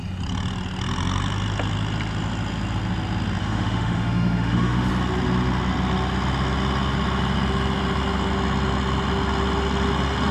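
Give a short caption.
Kubota M6040SU tractor's four-cylinder diesel engine running as the loaded tractor drives closer, growing gradually louder.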